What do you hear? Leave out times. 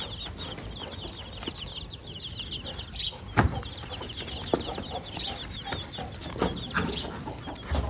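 Farmyard ambience: chickens clucking.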